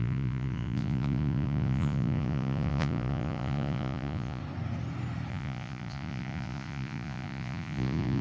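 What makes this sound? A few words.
vehicle engine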